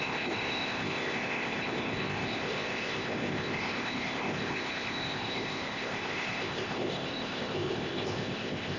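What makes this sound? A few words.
factory machinery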